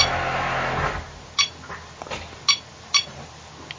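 ToolkitRC M6 charger giving short key beeps, four in all, as its buttons are pressed to step the output voltage setting up. A steady background noise stops about a second in.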